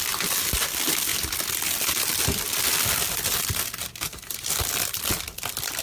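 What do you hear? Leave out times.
Clear plastic shrink wrap crinkling and tearing as hands pull it open around a cardboard figure box. The crackling is irregular and continuous.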